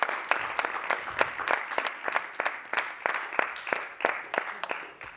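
A small group applauding with hand claps, thinning out and fading away toward the end.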